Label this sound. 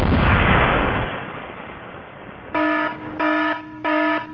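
missile launch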